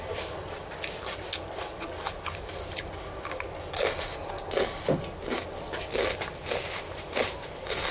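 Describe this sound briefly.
Close-up eating sounds: a person chewing and biting pieces of dragon fruit and a crisp green vegetable, with many small irregular crunches and clicks.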